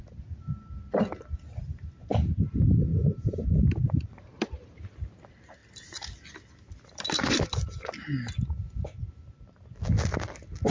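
Metal tags on a pug's collar jingling as the dog moves about, loudest in a jangle just past the middle. Scattered knocks, a sharp click about a second in, and low rustling come in between.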